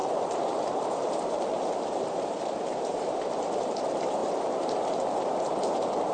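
Steady rain falling, a dense even hiss with scattered sharper drop ticks through it.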